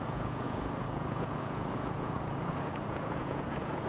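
Motor scooter running steadily at riding speed in traffic, its engine hum under a constant rush of road and wind noise.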